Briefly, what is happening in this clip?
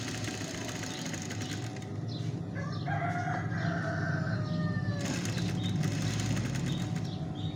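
An electric sewing machine runs with a steady hum.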